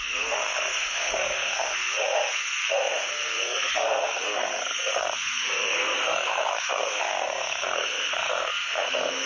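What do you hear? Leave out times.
Dense chorus of many narrow-mouthed frogs (oung) calling at once, overlapping croaks with a steady high drone above them.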